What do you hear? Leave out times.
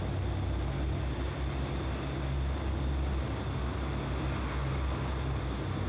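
KTR8000-series diesel railcar pulling away from a station platform.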